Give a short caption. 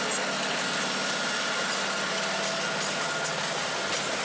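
Diesel-hauled passenger train running along the tracks: a steady engine drone, with the wheels clattering rhythmically over rail joints and points.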